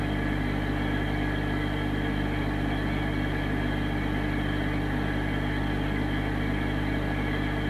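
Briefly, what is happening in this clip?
Aquarium pump running: a steady, unchanging mechanical hum.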